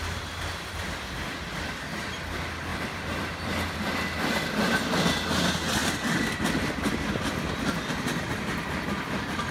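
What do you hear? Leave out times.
Norfolk Southern manifest freight train's autorack and empty flat cars rolling past close by: a steady rumble with the rapid clicking of wheels over the rail joints.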